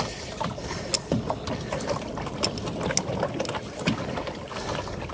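Water slapping against the hull of a small boat, with irregular light knocks and clicks.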